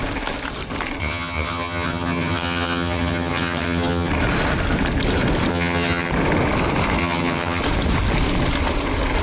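Specialized Levo electric mountain bike rolling along a dirt singletrack: a steady hum from its mid-drive motor over tyre noise and wind buffeting on the camera microphone. The low wind rumble grows heavier about one and a half seconds in.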